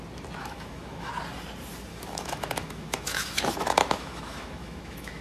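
A paper page of a picture book being turned by hand: a short run of rustling and crinkling, starting about two seconds in and loudest just before the four-second mark.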